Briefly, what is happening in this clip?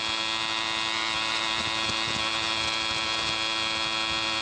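Yamaha RX King's two-stroke single-cylinder engine running at a steady speed.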